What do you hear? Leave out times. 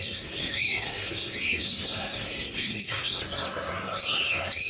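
Small birds chirping and twittering: a steady run of short, high, up-and-down calls.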